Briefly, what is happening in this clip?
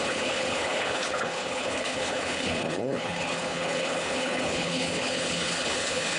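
Wood lathe running while a bowl gouge cuts a spinning exotic-wood blank.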